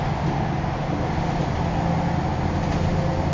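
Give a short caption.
MAN NL 283 city bus's six-cylinder diesel engine running steadily under load while cruising at motorway speed, with a constant engine drone and road noise that shifts only slightly in pitch.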